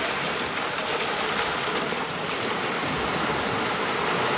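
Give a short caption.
Ocean surf washing up a shore.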